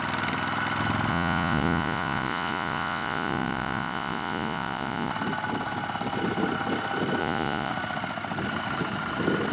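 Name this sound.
tractor engine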